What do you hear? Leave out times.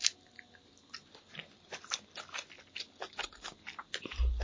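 Close-miked eating of snails in their shells.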